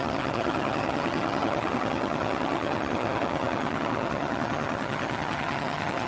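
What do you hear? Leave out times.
2008 Kawasaki KLR650's single-cylinder four-stroke engine idling steadily, a rapid, even beat of exhaust pulses.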